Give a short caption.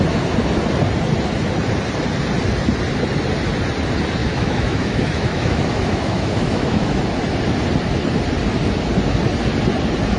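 Flash-flood water rushing through a street: a steady, dense rush of water noise.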